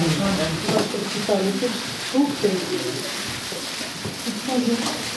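Plastic carrier bags rustling and crinkling as they are handled, under indistinct chatter of several people.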